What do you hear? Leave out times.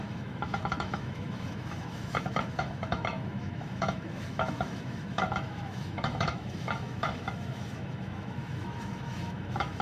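Paper towel wiping the inside of a Cerafit ceramic nonstick frying pan clean of food residue. The rubbing makes short squeaks and scrapes in irregular clusters, with a steady low hum underneath.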